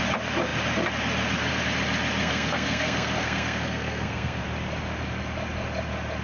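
Pickup truck engine idling steadily, with a couple of light knocks in the first second.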